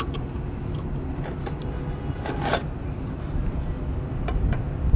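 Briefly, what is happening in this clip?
Wind buffeting the microphone in a steady low rumble, with scattered light clicks and knocks from the metal conduit fitting being handled against the fan motor's terminal box.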